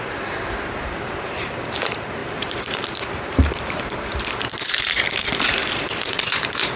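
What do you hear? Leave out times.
Wrapper of a Topps Series 2 baseball card pack crinkling and tearing as it is opened by hand.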